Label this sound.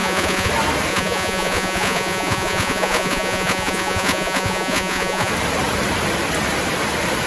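rain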